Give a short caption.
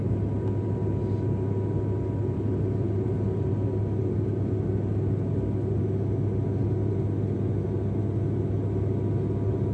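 Airliner cabin noise on the landing approach: a loud, steady, low drone, with a faint steady whine above it.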